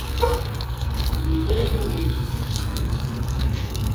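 Pork-rib broth poured in a steady stream from a stainless steel pot into a clay pot, splashing as it fills.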